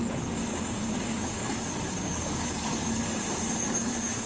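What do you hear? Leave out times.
CrossCountry HST pulling out.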